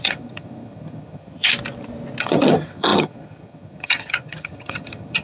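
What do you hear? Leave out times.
Scattered light clicks and taps of small metal tools and aluminium pistol parts being handled.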